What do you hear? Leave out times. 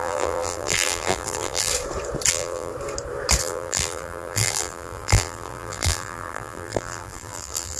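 Hatchet chopping small dead branches.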